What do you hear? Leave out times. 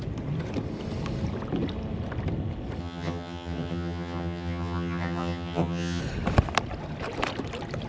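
Kayak on open water: wind rumbling on the microphone, with a few sharp knocks.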